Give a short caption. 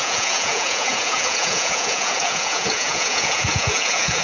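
River water rushing and tumbling over rocks in a steady, even hiss.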